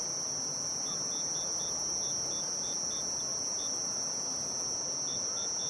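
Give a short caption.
Insect chorus, crickets: one steady high-pitched trill throughout.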